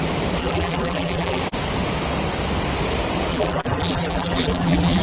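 Outdoor ambience: wind rumbling on the microphone under faint chirping of small birds, broken twice by brief dropouts in the sound.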